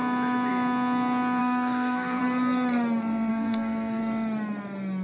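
Electric juicer motor running with a steady whine as basil is pushed down its feed chute. The pitch dips slightly about three seconds in and falls steadily near the end as the motor slows.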